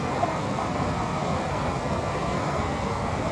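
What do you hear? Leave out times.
River water rushing steadily over a waterfall, an even, unbroken roar of flowing and falling water.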